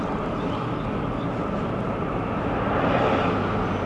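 Steady road and engine noise of a moving car, heard from inside the cabin, swelling slightly about three seconds in.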